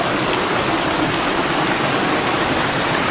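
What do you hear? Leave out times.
Creek water rushing steadily down a small cascade over sandstone ledges into a pool, loud and even throughout.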